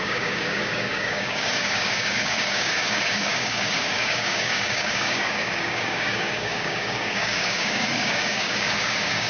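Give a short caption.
Water running and splashing steadily into a bathtub as a dog is rinsed, growing hissier for a few long stretches.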